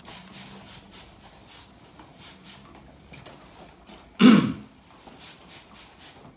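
A man coughs once, sharply, about four seconds in, over faint soft rustling.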